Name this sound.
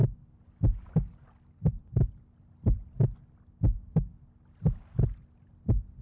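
drumbeat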